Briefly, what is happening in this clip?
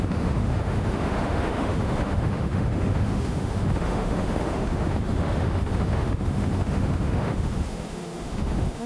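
Quadcopter's electric motors and propellers buzzing steadily, heard through its on-board camera, with wind rushing over the microphone.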